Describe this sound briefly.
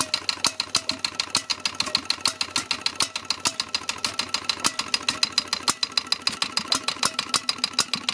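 Sunshine 7 hp portable single-cylinder stationary engine running steadily.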